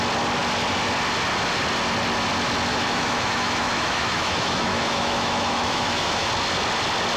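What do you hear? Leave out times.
Speeco 212cc single-cylinder Honda-clone engine running at a steady speed under way, loud and even throughout, over a broad rushing noise.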